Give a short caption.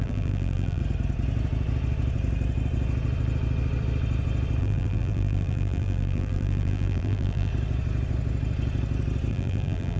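Harley-Davidson Iron 883's air-cooled V-twin running steadily at idle, heard close up from the rider's seat.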